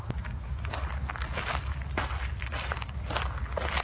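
Footsteps walking over dry leaf litter and twigs on a forest floor: a steady, irregular series of steps with a low rumble underneath.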